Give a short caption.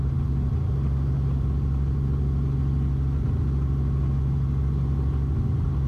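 Robinson R44 helicopter's six-cylinder Lycoming piston engine and rotors running in a low hover, a steady, unchanging low drone.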